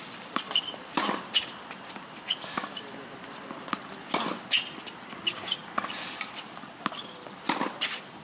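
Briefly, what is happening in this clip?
Tennis balls struck by a racket and bouncing on a hard court.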